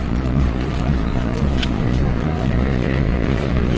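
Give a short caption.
Boat engine running steadily at low revs: a continuous low rumble.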